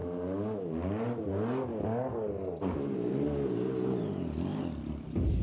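Stunt streetbike's engine heard from a distance, its revs rising and falling again and again as the throttle is worked, with a short sharp click near the middle. About five seconds in it gives way abruptly to the bike's deep rumble up close.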